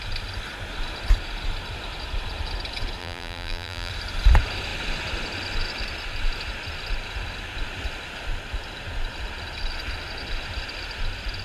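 Seaside night ambience: a low wind-and-surf rumble with a steady high-pitched night chorus over it. Scattered soft knocks of gear handling, the loudest about four and a half seconds in.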